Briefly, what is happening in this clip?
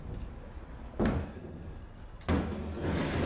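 A Ford 4R100 automatic transmission case is being rolled over on a metal workbench: the case scrapes across the bench top.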